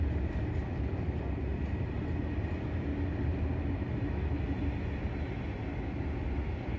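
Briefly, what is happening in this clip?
Freight train's loaded container flat wagons rolling steadily past: a continuous rumble of steel wheels on the rails.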